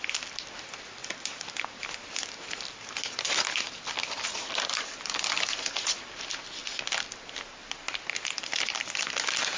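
Plastic bag crinkling in irregular bursts of crackles as it is tipped and shaken to pour a crumbly powder out of it.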